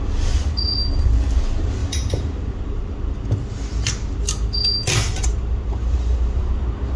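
Small clicks and taps of hand tools and plastic parts during a smartphone disassembly, with one much louder sharp click about four and a half seconds in. Two short high-pitched tones sound, and a steady low hum runs underneath.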